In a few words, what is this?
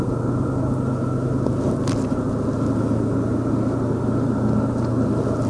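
car engine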